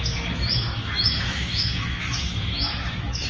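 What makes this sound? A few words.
bird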